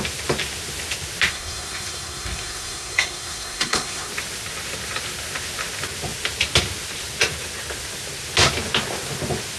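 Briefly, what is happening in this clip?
Scattered light clicks and taps of hands handling and closing up the plastic housing of a Bosch multi-tool.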